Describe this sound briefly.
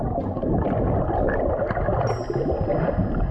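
Muffled underwater gurgling and bubbling, picked up by a submerged camera as a swimmer moves through the water.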